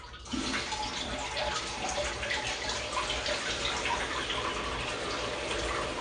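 Water running steadily into the toilet, through the newly fitted bidet seat's supply line. It picks up again about half a second in, after a brief lull.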